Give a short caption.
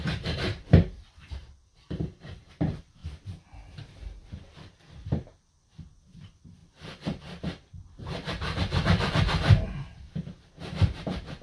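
Hand tools scraping and rasping over damp dry-pack sand-and-cement mortar as a shower pan is shaped and screeded to its slope. It comes in a series of rough strokes.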